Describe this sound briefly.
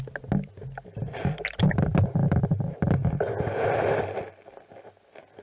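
Stream water heard underwater through an action camera's waterproof housing: irregular knocks, scrapes and gurgling in bursts, with quieter gaps in between.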